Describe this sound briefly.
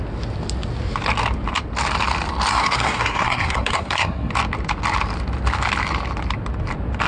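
Small plastic toy tanker truck handled and turned around on gritty asphalt.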